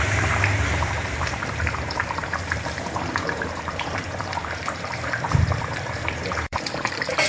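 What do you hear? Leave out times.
Chicken stew boiling in an open aluminium pot, a dense, steady crackle of bubbles bursting.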